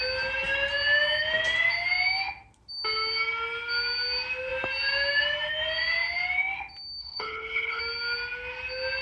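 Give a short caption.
Fire alarm speaker strobe sounding a slow-whoop evacuation tone.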